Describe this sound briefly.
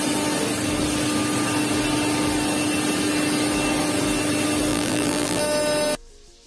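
Five-axis CNC router spindle running as its cutter mills a curved wooden workpiece: a loud, steady whirring noise with a constant hum.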